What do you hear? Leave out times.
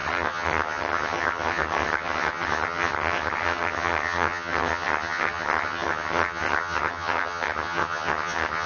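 Large stadium crowd applauding steadily, a dense continuous clapping.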